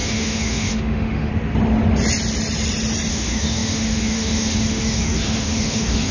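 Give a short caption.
Gravity-feed spray gun hissing steadily as it atomises paint onto a car hood.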